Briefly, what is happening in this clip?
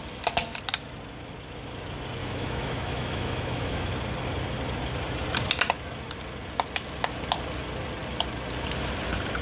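Low steady rumble of a car engine.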